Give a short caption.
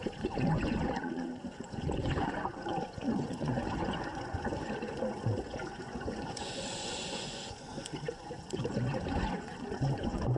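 Scuba regulator breathing heard underwater.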